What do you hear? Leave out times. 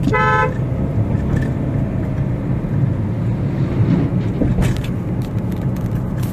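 Cabin noise of a Kia Sonet automatic driving at about 50 km/h: a steady low rumble of road and engine noise.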